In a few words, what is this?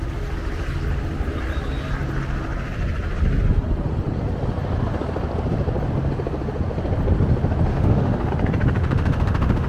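engine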